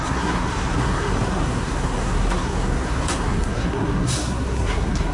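Class 101 diesel multiple unit under way: a steady rumble of its underfloor diesel engines and wheels on the track. A few sharp clicks and knocks are heard through it, about two and a half, three and a half and four and a half seconds in.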